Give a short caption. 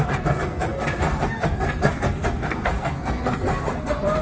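Coal-fired steam locomotive Dollywood Express #70 working as it pulls a passenger train, its exhaust chuffing in a fast, even rhythm.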